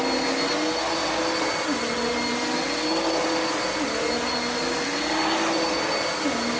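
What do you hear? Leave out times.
Dirt Devil PowerMax Pet bagless upright vacuum running over carpet: a steady motor whine with a lower hum that slides up and drops back over and over as it is pushed back and forth.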